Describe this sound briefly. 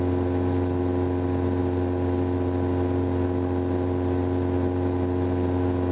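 Titan Tornado light aircraft's engine and propeller running steadily at cruise, heard from inside the open cockpit as an unchanging drone.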